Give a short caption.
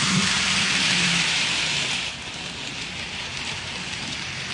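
N scale model train running on its track: a steady hiss of small metal wheels rolling on the rails, with a faint motor hum from the die-cast Reading T1 4-8-4 steam locomotive.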